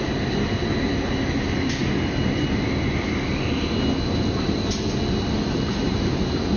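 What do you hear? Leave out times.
Rubber hose production line machinery running steadily.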